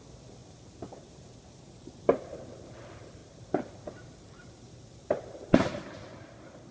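Fireworks going off at a distance: about six sharp bangs at uneven intervals. The loudest comes near five and a half seconds in and echoes on for about a second.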